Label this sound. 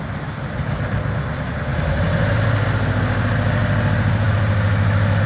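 engine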